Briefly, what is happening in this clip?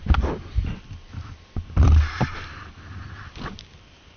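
Handling noise close to the microphone: irregular knocks, thumps and rustling with a low rumble, in several clusters, as the camera and its battery are fumbled with.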